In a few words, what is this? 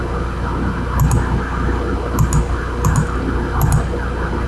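computer mouse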